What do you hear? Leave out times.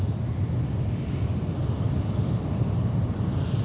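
Space Shuttle Main Engine, a liquid-hydrogen/liquid-oxygen rocket engine, firing on a test stand: a steady, deep rumble that holds even in level throughout, the engine in a sustained run of a long-duration test firing.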